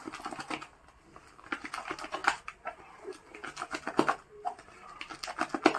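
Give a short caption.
Silicone spatula stirring and folding whipped cream in a plastic bowl: irregular soft scrapes and clicking taps of the spatula against the bowl.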